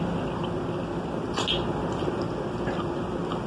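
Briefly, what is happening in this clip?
Close-up mouth sounds of a person eating turkey tails by hand: chewing and biting meat off the bone.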